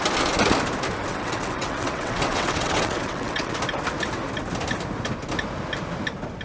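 Cab of a motorhome on the move: steady engine and road noise with many small rattles and ticks from the interior.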